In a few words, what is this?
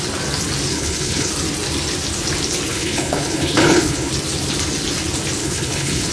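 frying food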